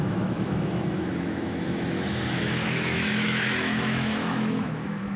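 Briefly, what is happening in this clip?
Dirt-track stock car engines running hard at full throttle as the cars race by, cutting in suddenly.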